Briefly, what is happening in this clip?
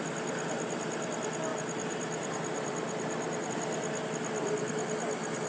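An engine running steadily, a constant drone with a fast, even high-pitched ticking over it.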